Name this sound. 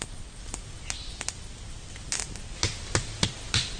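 stone knocks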